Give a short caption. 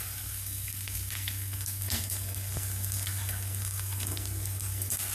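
Adai, thick lentil-and-rice pancakes, sizzling steadily in oil in a multi-cavity nonstick pan. A few light clicks come from a spatula turning them.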